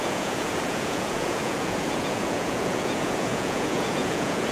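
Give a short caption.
Small surf waves washing steadily over a shallow, flat beach: a constant rushing of water with no distinct breaks.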